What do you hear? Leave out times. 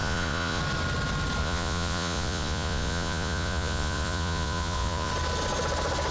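Helicopter turbine and rotor running, heard from inside the cabin while on the ground.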